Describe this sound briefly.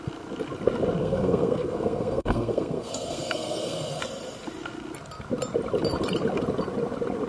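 Scuba diver breathing through a regulator underwater.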